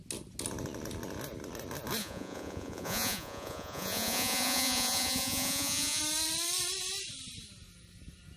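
Kyosho KE25 nitro engine in an RC truggy during break-in: idling with a couple of short throttle blips, then its pitch climbs steadily for about three seconds as the truck accelerates away. Near the end the throttle comes off and the engine drops back to a quieter idle.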